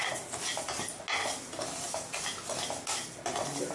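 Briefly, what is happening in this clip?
Wooden spatula stirring and scraping dry rava around a metal kadai as it roasts.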